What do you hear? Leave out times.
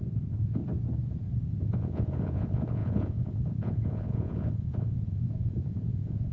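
Plastic Bruder toy garbage truck's side-loader arm being worked by hand, clicking and rattling in short spells over a steady low hum.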